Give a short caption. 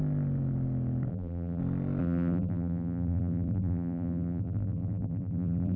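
KTM 790 Duke's parallel-twin engine on the move, its revs climbing in several hard pulls and falling away in between.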